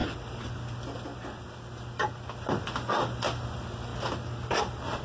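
A handful of light, scattered clicks and taps as small greasy transmission parts (bushings, thrust bearings) are handled, over a steady low hum.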